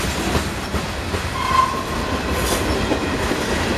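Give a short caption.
Freight train cars (covered hoppers, a gondola and tank cars) rolling steadily past close by: a continuous rumble of steel wheels on rail, with irregular clicks and clacks of the wheels over the track.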